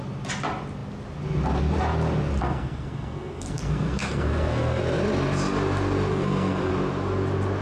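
Thin laser-cut wooden slats being pushed into the notches of a wooden lamp ring. From about one and a half seconds in there is a low creaking rub of wood on wood, with several sharp clicks along the way: the click that tells a slat has gone all the way to its last notch.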